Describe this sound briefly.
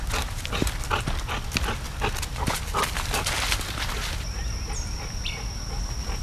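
Footsteps and dogs' paws crunching rapidly through dry leaf litter on a woodland trail.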